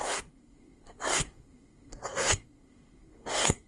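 Small wooden lid scratched close to the microphone in four short, even strokes, about one a second.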